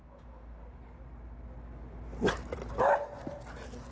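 A dog barks twice in quick succession, about two and a half seconds in, over a steady low rumble.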